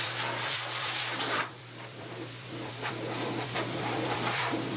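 Hose-type dog grooming dryer blowing on its low setting: a steady rush of air over a constant motor hum. The rush swells and dips as the nozzle moves, dropping a little about one and a half seconds in.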